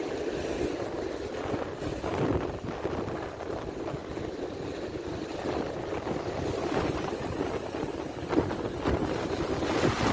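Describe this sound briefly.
Waves breaking and washing over a cobble beach, with wind buffeting the microphone. A few short, sharp knocks stand out.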